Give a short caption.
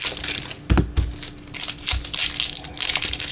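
Foil Panini trading-card packs being torn open and crinkled by hand, in irregular bursts of rustling, with a few soft thumps as packs and cards are handled and set down.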